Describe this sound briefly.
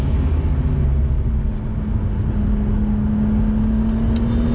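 Nissan RB20DET turbocharged 2.0-litre straight-six heard from inside the cabin of an R32 Skyline under hard driving. The revs climb and drop repeatedly as the car is run through the gears and corners.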